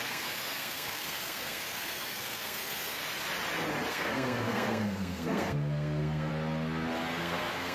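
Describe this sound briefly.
Turbocharged Subaru WRX race engine, built to about 1300 wheel horsepower on 36 psi of boost, running at full throttle on an all-wheel-drive chassis dyno. The revs climb in a first pull, drop away.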